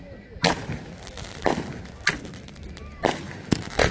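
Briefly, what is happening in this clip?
Consumer aerial fireworks going off.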